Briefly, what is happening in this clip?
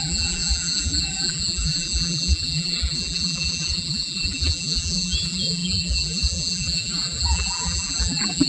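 Evening insect chorus.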